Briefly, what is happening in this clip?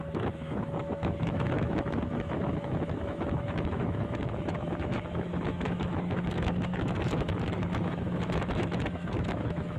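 Speedboat outboard engines running steadily at speed, their pitch wavering slightly, with wind buffeting the microphone and the rush of water past the hulls.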